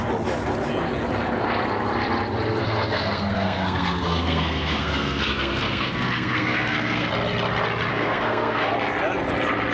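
Single-engine piston warbird flying by, its engine and propeller making a steady loud drone whose pitch falls a few seconds in as it passes.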